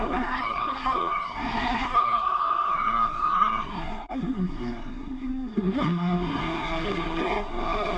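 Traxxas Spartan RC boat's brushless electric motor on a 6S LiPo, whining as the throttle is worked: wavering at first, held high for a couple of seconds, falling away steeply when the throttle is cut about four seconds in, then rising again to a steady whine about a second later. The rush of spray off the hull runs underneath.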